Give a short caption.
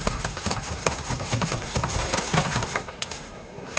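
A whisk beating gravy in a stainless steel bowl.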